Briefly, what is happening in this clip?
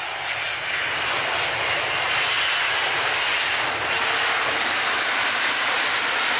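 Jet engines of a large airliner.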